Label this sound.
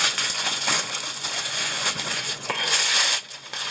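plastic wrap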